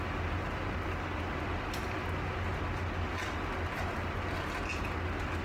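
A few faint scattered clicks from hands handling the plastic fittings and cables of a computer cart, the sharpest about three and a half seconds in, over a steady low hum.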